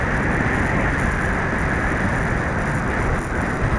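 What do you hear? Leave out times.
Electric motor and propeller of an FPV-Raptor 1600 model plane running steadily under wind rush, heard through its onboard camera's microphone.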